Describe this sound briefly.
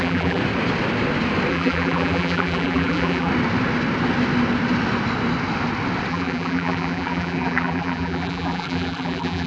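Heavy coal-loaded freight train hauled by several diesel locomotives pulling out.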